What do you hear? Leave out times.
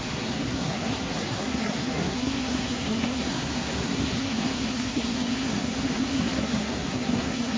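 Rubber hose extrusion line machinery running: a steady low hum over a broad even hiss, with no change from start to end.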